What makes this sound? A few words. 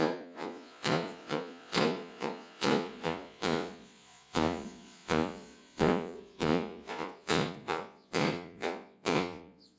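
hammer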